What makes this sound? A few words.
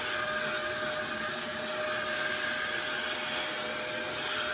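air duster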